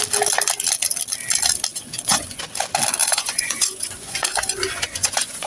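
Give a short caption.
Lumps of dry, gritty sand-cement mix with small stones being crushed and crumbled in bare hands: a dense, irregular run of super crunchy crackles and grit grinding.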